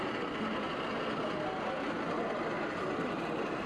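Model train cars rolling past close by on the track, a steady rumble of their wheels on the rails.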